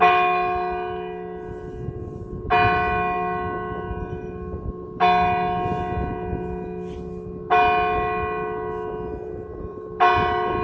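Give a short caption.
A single large church bell, the church's lowest bell tuned to G-flat, striking the hour.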